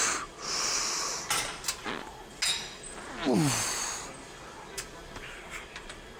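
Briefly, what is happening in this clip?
A weightlifter breathing hard through a heavy lat pulldown set.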